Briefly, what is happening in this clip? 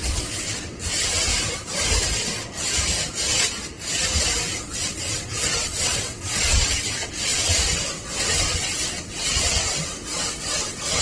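Paintbrush stroking gray paint onto a wooden cabinet panel.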